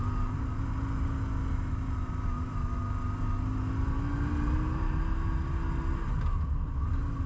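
BMW R1150GS Adventure's air-cooled flat-twin boxer engine pulling under way, its revs climbing slowly before easing off about five and a half seconds in, over a heavy low wind rumble on the microphone.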